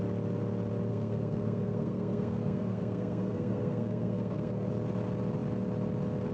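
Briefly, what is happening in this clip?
Yamaha R7's parallel-twin engine through a Toce full-system exhaust, accelerating hard.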